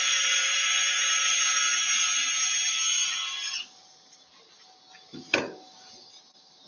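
Cordless surgical power driver whining at speed as it spins a 0.071-inch pin to drill a hole into a dog's nasal bone. It stops abruptly about three and a half seconds in. About two seconds later comes one sharp knock.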